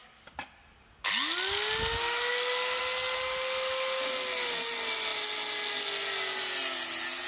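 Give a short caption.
ENZO 954 4-inch, 700-watt angle grinder with a cutting disc. After a few handling knocks it is switched on and whines up to speed.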